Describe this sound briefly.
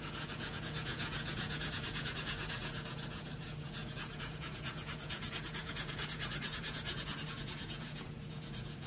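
Coloured pencil held flat and shading paper in quick back-and-forth strokes: a steady scratchy rasp, broken by a few brief pauses.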